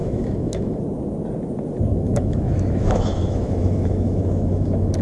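Wind rumbling on the microphone, with a few short sharp clicks. A steady low hum joins about two seconds in.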